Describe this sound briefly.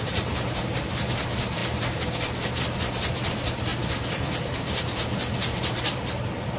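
Grated Parmesan cheese being shaken from its container into a pan of sauce.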